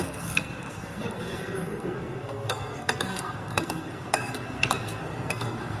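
Eating by hand: fingers pick at a fried catfish on a plate, with a scattering of small sharp clicks and clinks against the plate and close chewing. A steady low hum runs underneath.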